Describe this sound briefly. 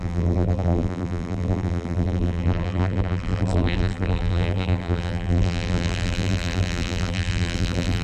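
Wind buffeting the microphone over a heavy engine running steadily.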